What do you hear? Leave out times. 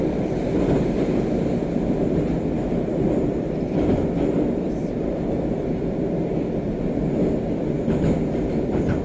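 Inside a 'Moskva' (81-765) metro car running at speed through a tunnel: a steady rumble of wheels on rails with scattered sharp clacks over rail joints.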